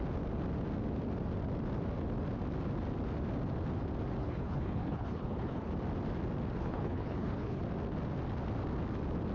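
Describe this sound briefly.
Steady wind and road rush at highway speed, buffeting a camera mounted on the outside of a moving vehicle; the noise holds even throughout with no distinct engine note.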